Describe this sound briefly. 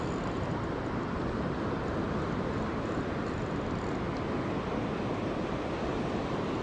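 Steady wind noise on the microphone from a strong onshore beach wind, with surf breaking along the shore.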